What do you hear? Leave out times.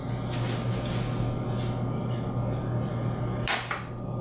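A table knife clinking and scraping against small ceramic dishes as almond cheese is scooped out and spread onto celery sticks. There are several sharp clinks.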